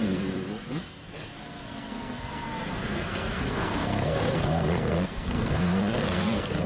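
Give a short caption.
Dirt bike engine revving up and down with the throttle, its pitch rising and falling again and again.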